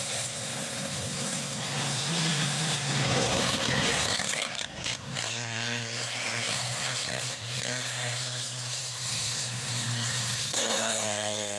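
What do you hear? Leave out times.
Small two-stroke moped engines revving hard, their pitch rising and falling again and again as the riders accelerate and back off, with more than one engine heard at once.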